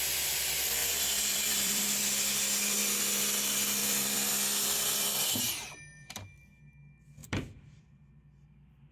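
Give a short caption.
DeWalt track saw cutting along its guide rail through a sheet panel.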